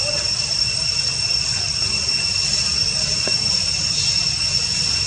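Steady high-pitched insect drone, like crickets or cicadas, over a low rumble, with a single faint click about three seconds in.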